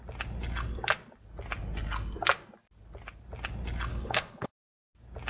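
Silicone spatula folding a thick whipped-cream mixture in a stainless steel bowl: soft, squishy strokes about once a second, several ending in a sharp wet click. The sound drops out completely for a moment about four and a half seconds in.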